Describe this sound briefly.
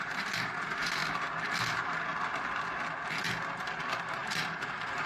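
Balls rolling around the plastic funnel bowls of a toy marble run: a steady rolling rattle with many sharp clicks as they knock together and drop through the plastic tubes and tracks.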